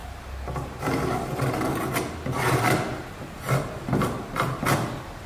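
Steel dividers scribing a circle on the end grain of a wooden block: the point scratches the wood in a series of short scraping strokes.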